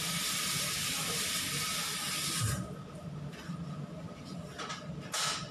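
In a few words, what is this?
plastic wrap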